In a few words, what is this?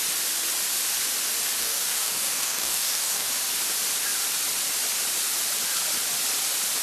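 waterfall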